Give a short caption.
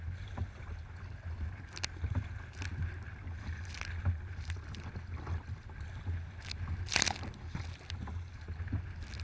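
Choppy waves slapping and splashing against a kayak's bow.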